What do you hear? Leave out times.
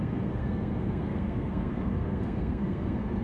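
Airbus A319 airliner cabin noise in flight on approach, heard from a window seat by the wing: a steady drone of engines and rushing air, with a constant low hum.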